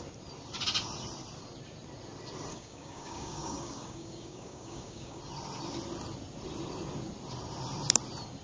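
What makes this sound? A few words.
animal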